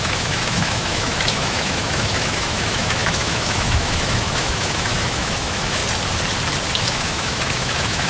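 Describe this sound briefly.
Steady rain: an even hiss with scattered drop ticks, playing as a subliminal's masking track over layered affirmations.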